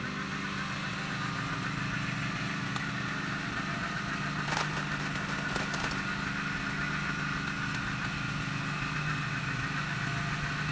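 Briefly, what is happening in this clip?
A steady low engine hum.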